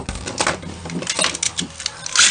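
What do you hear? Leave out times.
Two Beyblade spinning tops, Lightning L-Drago 100HF and Poison Serpent SW145SD, whirring and grinding around a clear plastic Zero-G stadium bowl, with sharp clacks as they collide. Scattered clicks come first.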